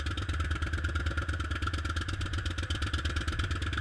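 Hand-held pneumatic tamper pounding type 1 backfill down in a keyhole core hole, a rapid steady hammering that compacts the refilled excavation.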